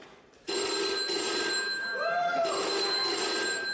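Mobile phone ringtone signalling an incoming call. It starts abruptly under a second in and rings in two bursts, each a little over a second long.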